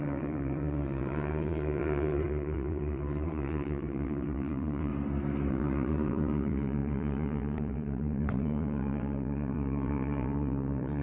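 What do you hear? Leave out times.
A steady low mechanical hum over a rumble.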